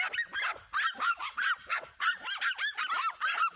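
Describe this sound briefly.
Several dogs barking frantically and without pause, fast overlapping barks.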